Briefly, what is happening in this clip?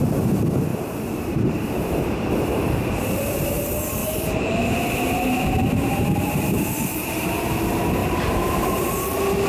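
Odakyu 5000 series electric train pulling away from a platform: its traction motors give a whine that rises in pitch as it gathers speed, over a running rumble.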